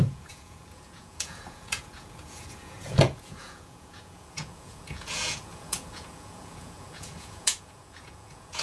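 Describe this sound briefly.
Electric drill driving screws into wood in short runs.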